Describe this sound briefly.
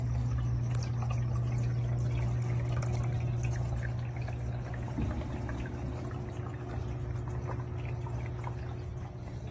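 Aquarium water circulation: water trickling and dripping over a steady low pump hum.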